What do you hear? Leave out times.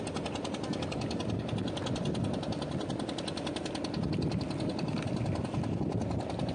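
An engine running with a rapid, even knock, with water splashing and dripping as a nylon cast net is hauled up out of the river over the side of a wooden boat.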